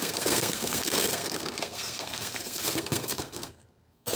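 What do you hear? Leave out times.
Takeaway paper bag crinkling and rustling as fried chicken pieces are shaken out of it onto a plate.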